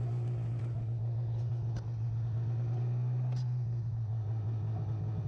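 Snowmobile engine running steadily at speed, one loud, even drone.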